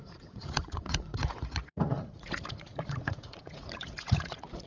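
Knife scraping the skin off a gourd, then, after a brief gap a little over one and a half seconds in, hands splashing and sloshing vegetables in a steel bowl of water.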